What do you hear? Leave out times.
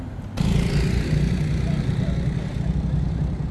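City street ambience with road traffic and passers-by's voices.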